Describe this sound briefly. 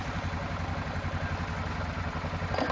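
Quad bike (ATV) engine running steadily at low revs as the machine creeps front-first into a muddy pool.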